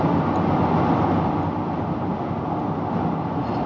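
Volkswagen Golf R (Mk7.5) 2.0-litre turbocharged four-cylinder idling, heard at its exhaust tips as a steady low running sound.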